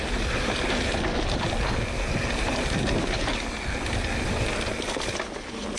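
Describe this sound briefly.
Pivot Switchblade full-suspension mountain bike ridden fast down a dirt trail: tyres rolling over dirt and leaves, with many short knocks and rattles from the bike over bumps, and wind buffeting the microphone.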